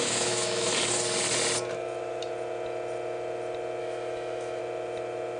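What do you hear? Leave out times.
Steel blade of a Bonika Ocean shear ground against the spinning plate of a flat-hone sharpening machine, a rough rubbing noise that swells and eases with each pass as the convex edge is worked at 55 degrees to raise a burr.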